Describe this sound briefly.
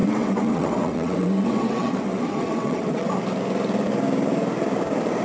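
Motorcycle engine revving as the bike pulls away.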